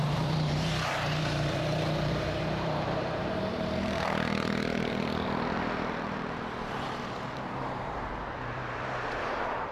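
Car engines accelerating past in traffic, a loud, continuous engine note that steps up and down in pitch as the cars rev and shift, with tyre noise underneath.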